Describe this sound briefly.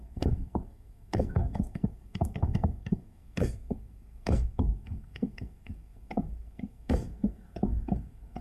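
Pen stylus tapping and clicking on a tablet screen during handwriting.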